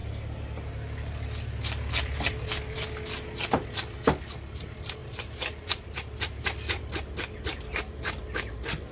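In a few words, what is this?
fish descaling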